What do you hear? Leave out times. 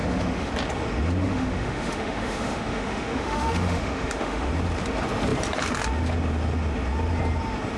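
Land Rover 90 engine heard from inside the cab, revving up and easing off in short spurts as it crawls over rough off-road ground. Scattered knocks and rattles come from the body and suspension.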